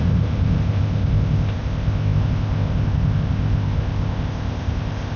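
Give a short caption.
Steady low rumble of outdoor background noise with no distinct calls or other events.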